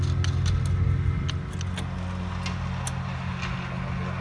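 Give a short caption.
Scattered metal clinks and clicks from small hardware as an awning bracket and exhaust clamp are worked onto a roof rack bar by hand. Under them runs a steady low hum of a vehicle engine running.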